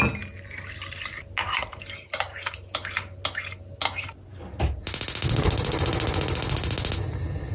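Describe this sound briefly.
Kitchen prep sounds: scattered clinks and knocks of glass bowls, a wooden spoon and a cast-iron pot, with the rustle of rice being poured into the pot.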